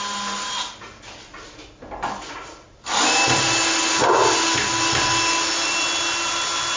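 Cordless drill running into a wooden frame. A short run of about a second comes first. From about two and a half seconds in, a steady run of nearly five seconds follows, its whine dropping in pitch as the motor slows and stops near the end.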